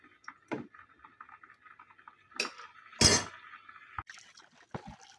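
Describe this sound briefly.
Kitchen handling sounds: water sloshing and dripping among a steel pot and a plastic bowl, with scattered clinks and knocks.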